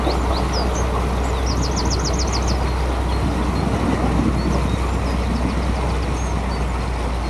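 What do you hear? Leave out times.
A steady low hum under a rushing, wind-like noise. Small birds sing over it.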